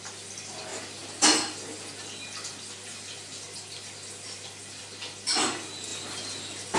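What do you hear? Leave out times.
A man sipping and tasting beer: about half a dozen short wet mouth sounds of sips, swallows and lip smacks, and the glass set down on the table, over a steady low hum.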